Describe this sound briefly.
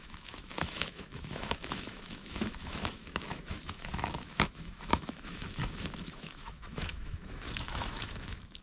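Close crackling and rustling of dry spruce-needle litter and twigs, with sharp little snaps, as a hand digs around and pulls a young porcini mushroom up from the forest floor.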